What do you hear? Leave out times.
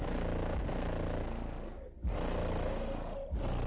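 Extremely loud, heavily distorted subwoofer bass from two 18-inch Ascendant Audio Mayhem subwoofers playing a slowed-down rap track, with the car's loose front grille and bumper rattling and buzzing.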